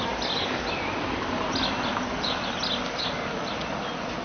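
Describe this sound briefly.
Historic tramcar 2990 of the Große Berliner Straßenbahn rolling slowly on its rails towards the listener, a steady rumble, with birds chirping.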